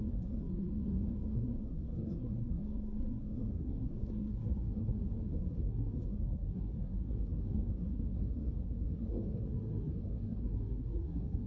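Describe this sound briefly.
Airbus A320's engines at takeoff thrust, heard from a cabin window seat over the wing.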